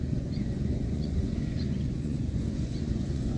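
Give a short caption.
Outdoor ambience.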